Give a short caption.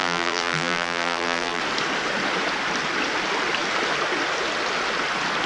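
Small trout stream flowing steadily over shallow riffles: a constant rushing of water, with faint small ticks now and then.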